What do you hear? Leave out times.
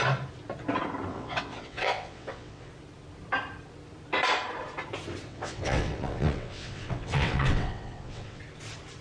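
Ceramic plates, a glass bowl and cutlery clinking and knocking against each other and the kitchen counter, in many short, scattered clatters.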